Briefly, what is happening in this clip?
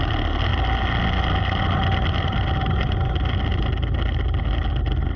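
Race car engine running hard at a fairly steady pitch, loud and unbroken with a heavy low rumble, from a Predator 400 class car in a heat race.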